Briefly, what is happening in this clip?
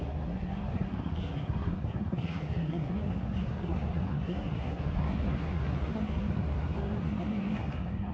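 Indoor racing go-kart running at steady speed, a loud, even low drone with no changes in pitch.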